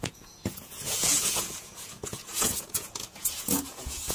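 Styrofoam packing being pulled out of a cardboard TV box: foam scraping and rustling against the cardboard, with a few sharp knocks and clicks.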